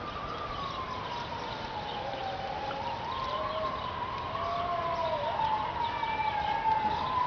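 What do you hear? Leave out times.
Emergency-vehicle siren wailing.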